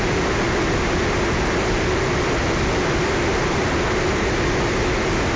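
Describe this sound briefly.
Steady loud hum of a model airplane's electric motor and propeller in cruise flight. It is heard from on board, mixed with even wind noise over the airframe.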